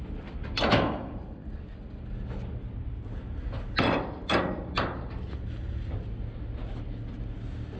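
Four loud bangs with a ringing tail, one and then three about half a second apart, over a steady low rumble.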